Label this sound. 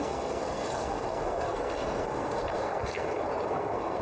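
water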